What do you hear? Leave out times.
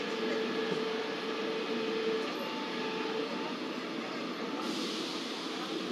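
Busan Metro Line 2 subway train running underground, heard from inside the passenger car.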